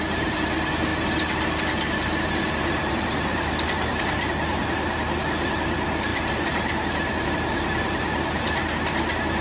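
Tissue making machine running steadily: a continuous mechanical noise with a held whine and hum, and short runs of rapid clicking about every two and a half seconds.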